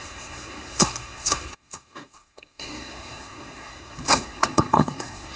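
Kitchen knife knocking and tapping on a wooden cutting board as chopped herbs are gathered and scraped off the blade: two light knocks about half a second in, a short dead gap, then a quick cluster of sharper knocks between three and a half and four and a half seconds in.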